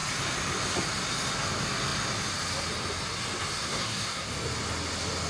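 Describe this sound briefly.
The narrow-gauge steam locomotive kkStB U 298.102 hissing steam.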